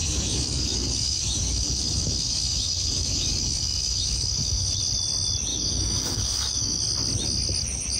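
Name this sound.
insects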